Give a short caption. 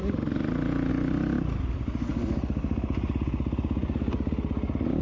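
Enduro motorcycle engine ridden hard off-road.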